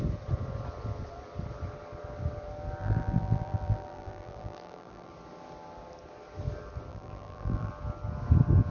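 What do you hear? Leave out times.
Kite flutes humming in the wind: several steady tones held together as one unbroken chord.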